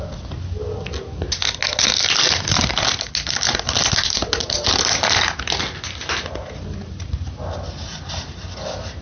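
A Yu-Gi-Oh! booster pack's foil wrapper torn open and crinkled: a dense crackling starting about a second in and lasting some four seconds, followed by quieter handling of the cards.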